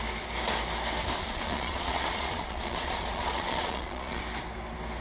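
Plastic bubble wrap rustling and crinkling as hands unwrap a small item, with one sharp crackle about a second in; the rustling thins out near the end.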